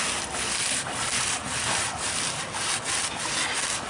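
Masonry paintbrush scrubbing masonry paint into rough pebbledash render: bristles rasping over the stones in repeated back-and-forth strokes, about two to three a second.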